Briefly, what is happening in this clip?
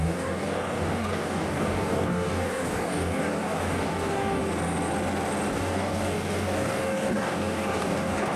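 Caterpillar 262 skid steer loader's turbocharged engine running steadily as the machine drives about, with several higher tones that shift in pitch as it works.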